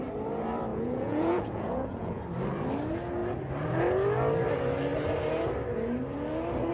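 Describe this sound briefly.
Drift car engine revving hard and repeatedly.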